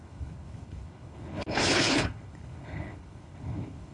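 A woman coughs once, loudly, about two seconds in, followed by two much fainter short breathy sounds.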